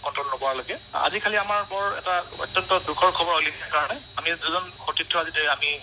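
Continuous speech in Assamese from a radio news report, the voice sounding narrow, as over a telephone line.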